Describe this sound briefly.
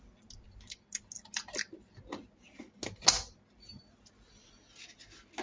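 Containers, a lidded pot and a milk jug being shifted about on the wire shelves of a refrigerator.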